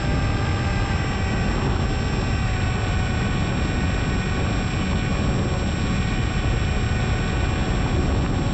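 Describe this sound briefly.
Aeroscout RC airplane's electric motor and propeller whining steadily in flight over heavy wind rush, heard from on board. The whine shifts pitch slightly a few times.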